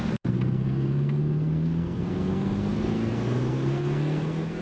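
Bolt-on-turbo Proton Saga's four-cylinder engine heard from inside the cabin, pulling under acceleration with its note rising steadily, then dropping right at the end as the revs fall for a gear change. The sound drops out for a split second about half a second in.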